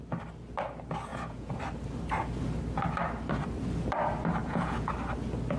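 Player markers being slid and set down on a soccer tactics board: scattered light clicks with soft rubbing scrapes in between.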